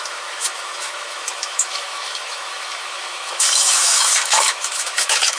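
Hands rolling a rice ball in strips of cooked bacon on a wooden cutting board, with soft rubbing and small ticks. Near the end come a short rustling hiss and a few sharp knocks.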